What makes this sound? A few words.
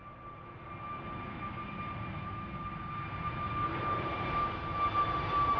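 aircraft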